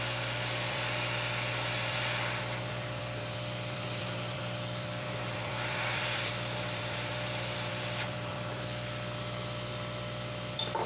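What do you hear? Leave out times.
Hot air rework station blowing steadily: a low hum under an even rush of air while the old LCD connector on an iPhone 6 logic board is heated off.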